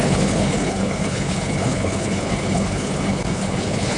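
Steady low hum with an even hiss of background noise, no distinct events.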